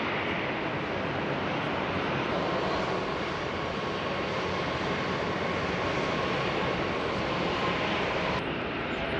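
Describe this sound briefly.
Jet engines of a Boeing 737 Classic freighter running steadily at low taxi power, a continuous rush with a faint held hum. The tone changes abruptly a few times.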